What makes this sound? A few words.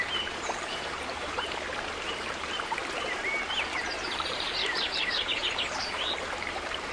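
stream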